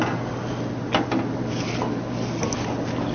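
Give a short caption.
Close-miked chewing of raw beef: soft, wet mouth clicks and smacks scattered through, with no crunch.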